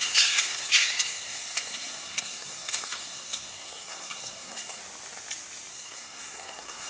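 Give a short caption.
Heavy rain falling on a car.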